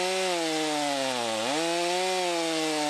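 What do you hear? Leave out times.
Stihl MS250 two-stroke chainsaw, with a properly tensioned chain, cutting pin oak at high revs, its engine pitch dipping under load and recovering again and again.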